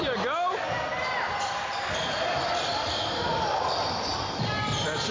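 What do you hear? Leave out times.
Basketball game in a gym: the ball bouncing on the hardwood court, sneakers squeaking in short sweeps, and players and bench calling out, all echoing in the large hall.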